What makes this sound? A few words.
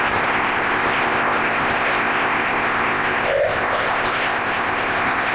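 applause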